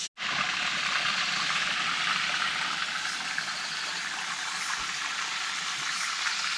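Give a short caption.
Steady hiss of rushing water.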